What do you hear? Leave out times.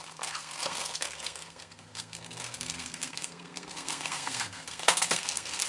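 Clear plastic packaging bags crinkling and rustling as they are handled and opened.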